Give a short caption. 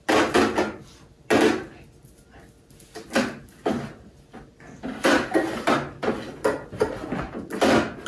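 Small candle jars and tins being set down and shifted about on top of a drawer cabinet: a string of light, separate knocks and clinks, some ringing briefly.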